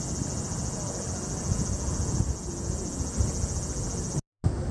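Steady, high-pitched outdoor insect chorus over a low rumble of wind. It cuts off abruptly about four and a half seconds in, leaving duller outdoor ambience.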